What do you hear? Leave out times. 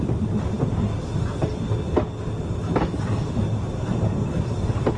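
Empty log train rolling slowly on jointed track, heard from on board a flat car: a steady low rumble of the cars, with scattered sharp clicks and clanks from the wheels and couplings.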